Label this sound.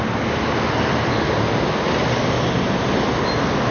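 road traffic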